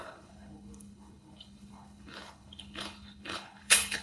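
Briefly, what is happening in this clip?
A person chewing and slurping rice noodles in curry sauce.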